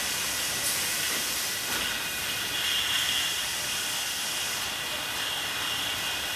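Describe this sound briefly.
Steady din of bottling-plant machinery with an automatic depalletiser working: a continuous mechanical running noise with a few high whining tones over it, and a higher hiss that comes and goes several times.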